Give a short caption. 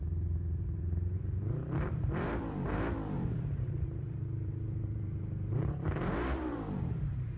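1984 Honda GL1200 Gold Wing's liquid-cooled flat-four engine idling through an aftermarket exhaust and revved in short throttle blips, about six in all.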